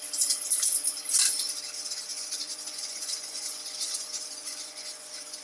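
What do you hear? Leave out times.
Shower running, water spraying in a tiled shower stall behind a glass door.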